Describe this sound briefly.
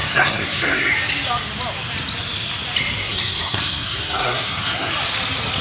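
Basketball game on a hardwood gym floor: a ball bouncing, sneakers squeaking in short chirps, and players' and spectators' indistinct voices echoing in the hall.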